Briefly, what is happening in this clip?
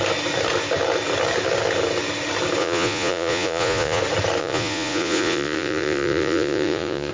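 Electric hand mixer running at speed with its twin beaters whipping eggs in a bowl.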